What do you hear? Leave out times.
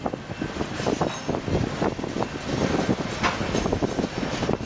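Freight train tank cars rolling past, their steel wheels clattering and knocking over the rail joints with a steady rumble.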